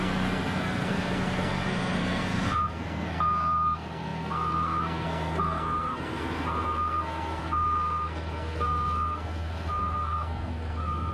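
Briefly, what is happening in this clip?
Caterpillar 120 motor grader's diesel engine running steadily under load.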